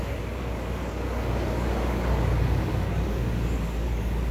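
Low engine rumble of a motor vehicle, swelling to a peak about two to three seconds in and easing off, then stopping abruptly at the end.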